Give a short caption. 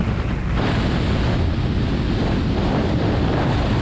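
Wind buffeting the microphone on a fast downhill ski run, with the hiss and scrape of skis on groomed snow swelling and dipping through the turns.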